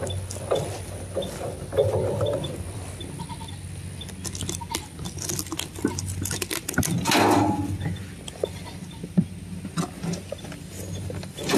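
A wheelbarrow is pushed over grass, then a shovel digs into a truckload of compost, with two loud scrapes of the blade about halfway through and near the end.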